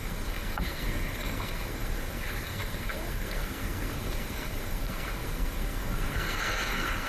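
Wooden paddle stroking through calm water beside a small outrigger canoe, with faint water trickle and lapping. There is a light knock about half a second in, and a splashier stroke around six and a half seconds in.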